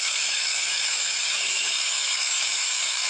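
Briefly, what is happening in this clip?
Blower forcing air into a burning charcoal bed.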